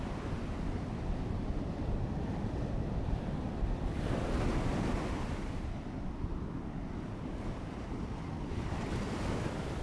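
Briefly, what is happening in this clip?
Ocean surf washing up and draining back over the sand, swelling several times, with a steady rumble of wind on the microphone underneath.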